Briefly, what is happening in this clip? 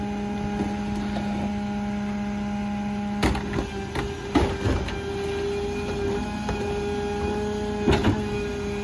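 Kenworth/Leach 2RIII rear-loader garbage truck running with a steady hum from its engine and packer hydraulics, while plastic garbage carts knock against the hopper as they are tipped and emptied, several sharp bangs scattered through.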